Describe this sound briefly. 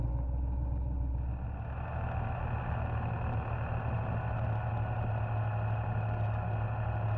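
Ford 2910 tractor engine running steadily under load, pulling two wagons loaded with square hay bales.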